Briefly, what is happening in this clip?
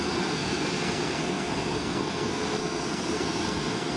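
Jet engines of a taxiing Airbus A330 airliner running at low taxi power: a loud, steady rushing noise with a faint steady whine through it.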